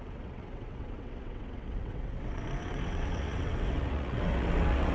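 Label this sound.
road traffic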